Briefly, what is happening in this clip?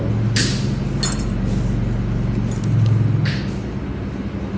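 Metal podiatry instruments, tweezers and steel nail nippers, clicking faintly while being handled at a toenail.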